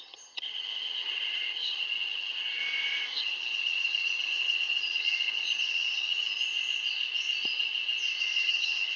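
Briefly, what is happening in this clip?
Mountain forest ambience: a steady high-pitched insect buzz with birds singing over it. It is loudest.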